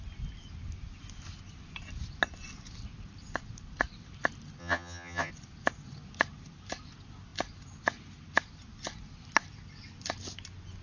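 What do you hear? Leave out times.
Cleaver chopping on a round wooden chopping board.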